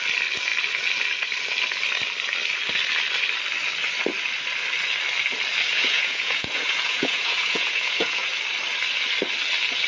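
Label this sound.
frying chicken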